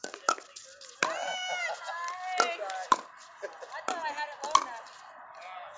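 Pickleball paddles hitting a hard plastic ball during a rally: a string of about seven sharp, irregularly spaced pocks.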